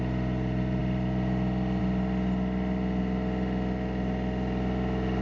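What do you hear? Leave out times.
Combustion engine of an Upright LX50 4x4 rough-terrain scissor lift running steadily while the platform is raised.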